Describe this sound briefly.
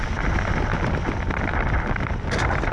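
Car engine heard from inside the car on a dirt track, rising and falling in pitch as the car speeds up and slows, over heavy road and wind noise with a few sharp knocks.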